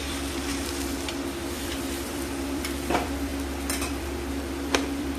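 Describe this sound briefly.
Jaggery pancake (gur ka puda) sizzling steadily on a tawa.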